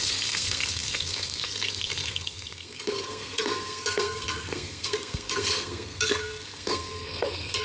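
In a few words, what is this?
frying onions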